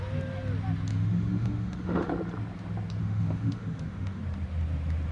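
Hummer H1 engine running as the truck drives through a muddy water crossing, a steady low drone whose pitch shifts up and down with the throttle. Water splashes about two seconds in.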